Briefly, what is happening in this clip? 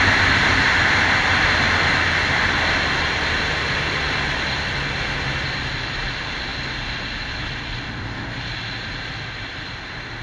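Can-Am Spyder F3S's Rotax 1330 three-cylinder engine accelerating up through the gears.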